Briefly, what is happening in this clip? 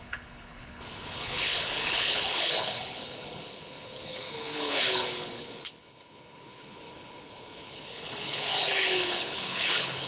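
Distilled water trickling and gurgling from a squeeze-bulb battery filler into lead-acid battery cells, in two pours that rise in pitch, the first cutting off suddenly. A few light plastic clicks from the filler and the cell openings.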